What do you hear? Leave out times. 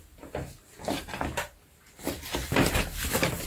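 Scattered light knocks and clatter of hands and a screwdriver handling the metal sewing-machine stand.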